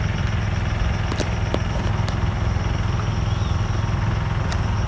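Outdoor harbour ambience: a steady low rumble with a faint high whine, and a few faint clicks.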